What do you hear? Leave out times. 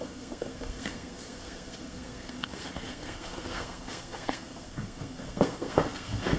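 Hands handling trading cards and supplies on a table.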